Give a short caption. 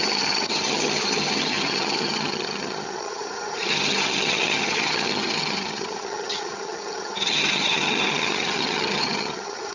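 A gouge cutting the face of a spinning wooden platter on a small benchtop wood lathe.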